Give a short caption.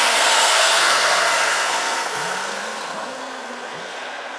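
Model turbine jet engines of a large RC scale airliner flying past.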